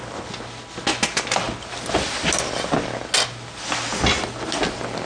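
Sharp plastic clicks and light knocks from hands handling a Dell E6400 XFR rugged laptop's keyboard and case: a quick run of four clicks about half a second in, then scattered single clicks.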